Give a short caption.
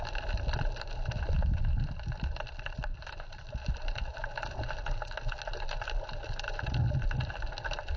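Underwater sound picked up by a submerged camera on a coral reef: a dense crackle of tiny clicks over a steady hiss.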